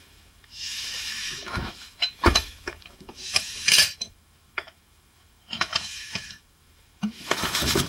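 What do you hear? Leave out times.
Metal hand tools clinking and scraping on an old SAC vacuum pump during restoration work. The sound comes in short, irregular spells of scraping, broken by sharp metallic knocks.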